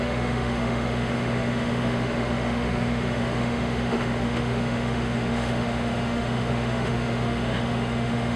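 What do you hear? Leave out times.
Case backhoe's diesel engine running at a steady, unchanging speed while it works its hydraulic boom to lift a fallen traffic-signal pole.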